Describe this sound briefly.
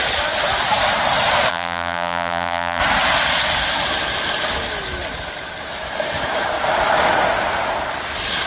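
Small sea waves washing up a sandy beach and breaking around boulders.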